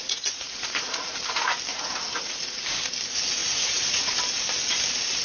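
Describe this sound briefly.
Sous-vide-cooked beef silverside searing in a hot cast-iron skillet with garlic and sun-dried tomatoes in olive oil.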